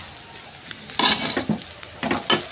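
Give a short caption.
Metal spatula stirring cooked rice in a metal pan.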